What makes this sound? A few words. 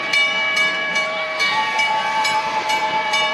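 train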